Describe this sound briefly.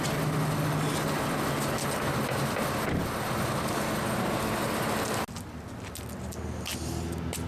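Car sounds.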